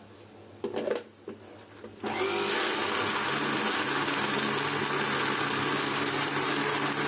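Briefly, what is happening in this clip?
A brief knock.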